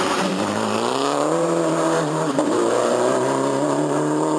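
Rally car engine revving hard as it accelerates away from a hairpin, its pitch climbing through the gears with a brief dip at a gear change about two and a half seconds in. The sound cuts off abruptly near the end.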